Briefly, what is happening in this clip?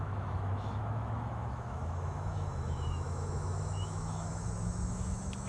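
A motor vehicle engine droning steadily.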